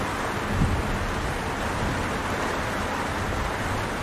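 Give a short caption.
Steady rain falling, a dense even hiss.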